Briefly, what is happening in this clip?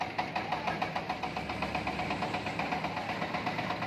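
24 hp diesel drive engine of a mobile rice mill running steadily, with a rapid, even beat.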